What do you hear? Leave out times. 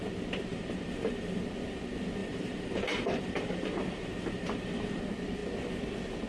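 Scattered clicks and knocks of metal parts and hands working inside a Fiat Doblo's front door cavity while a new window regulator is fitted.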